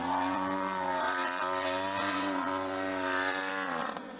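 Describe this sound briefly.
DLE 111 twin-cylinder two-stroke gasoline engine on a 107-inch Pilot Edge RC aerobatic plane in flight, its pitch rising and falling constantly as the throttle is worked through 3D manoeuvres.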